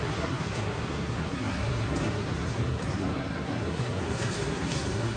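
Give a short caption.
Steady splashing and trickling of water.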